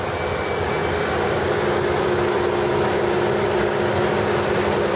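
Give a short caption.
Chevrolet Cruze's 1.8-litre Ecotec flex-fuel four-cylinder engine idling steadily under the open hood.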